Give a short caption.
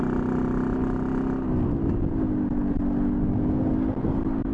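Yamaha RX-King two-stroke motorcycle engine running at cruising speed. Its pitch dips and climbs back several times as the throttle is eased off and opened again.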